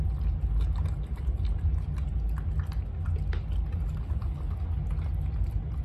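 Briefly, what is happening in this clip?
Small dogs, a Pomeranian and Shih Tzus, eating kibble and wet food from bowls and off the floor: chewing and many small scattered clicks, over a steady low hum.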